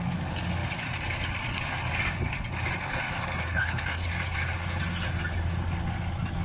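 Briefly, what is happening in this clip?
John Deere 7820 tractor's diesel engine running steadily under load while it pulls a disc harrow through stubble, with the rattle and scrape of the discs working the soil.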